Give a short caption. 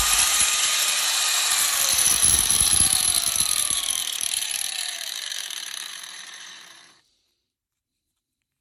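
Angle grinder with a diamond cutting disc working a slot into an aluminium shim, running loud with a high whine.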